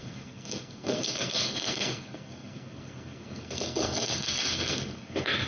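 Small kitchen knife scraping and tearing the fibrous skin off a boiled Queensland arrowroot (canna edulis) bulb on a wooden cutting board, in two runs of short rasping strokes, then one sharp tap near the end.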